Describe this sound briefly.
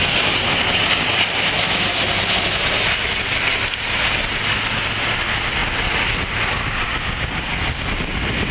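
Boeing 737 jet engines on landing approach.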